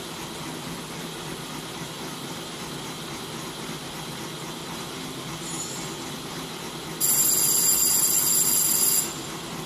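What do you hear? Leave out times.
Single-straw packaging and printing machine running with a steady mechanical hum.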